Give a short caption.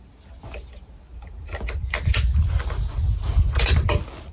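A bolt-action .22 rimfire rifle being handled between shots: a run of light metallic clicks and clacks as the bolt is worked and a round chambered.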